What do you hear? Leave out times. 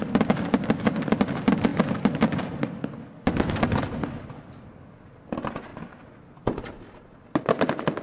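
Professional fireworks display: aerial shells bursting in rapid volleys with dense crackling.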